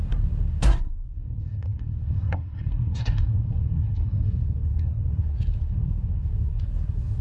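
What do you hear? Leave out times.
Interior sound of a 1967 Plymouth Fury III on the move: a steady low engine rumble with road noise, heard from inside the cabin.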